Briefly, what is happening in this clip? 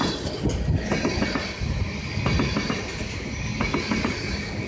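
Freight train of tank cars passing close by: a loud, steady rumble of steel wheels on rail with a regular clickety-clack over the rail joints.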